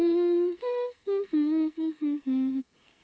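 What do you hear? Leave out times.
A young woman humming a short tune.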